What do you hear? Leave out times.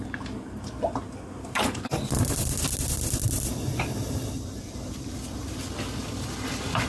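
Sweet potato stems stir-fried in a stainless steel wok: a low sizzle under frequent clacks and scrapes of a wooden spatula and chopsticks against the pan.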